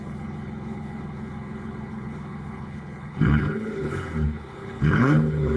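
2003 Nissan Altima 3.5's V6 running through an exhaust with the muffler removed: idling steadily, then revved briefly twice, the pitch rising and falling each time, about three and a half and five seconds in.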